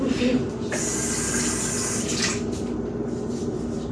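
Kitchen tap turned on and running for about a second and a half, a steady hiss of water that starts and stops suddenly.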